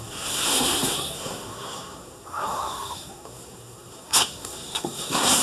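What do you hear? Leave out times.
A man breathing noisily through his nose in several soft hissy breaths while eating segments of blood orange.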